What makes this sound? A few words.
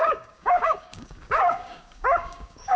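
dog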